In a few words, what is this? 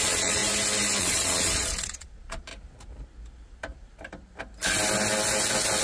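power ratchet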